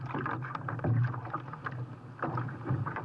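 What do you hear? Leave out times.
Sea water splashing and rushing against a kayak as it is paddled through waves, with irregular splashes that swell and fall in loudness.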